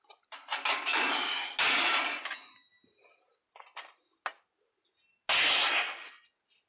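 Thin plasma-cut steel sheet scraps clanking and clattering against one another as they are shifted and dropped on the pile, with loud clatters about one and a half seconds in and again about five and a half seconds in, and a few light clinks between.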